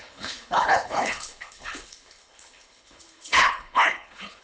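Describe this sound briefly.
Several young dogs playing rough together, with irregular barks and yips and many short clicks and scuffles.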